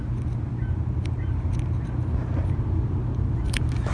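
Steady low outdoor rumble, with a couple of short clicks from a multimeter test probe handled in a solar panel's cable connector, one about a second in and a sharper one near the end.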